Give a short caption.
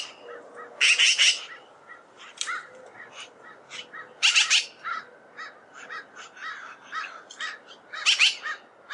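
Eurasian magpies giving their harsh rattling chatter.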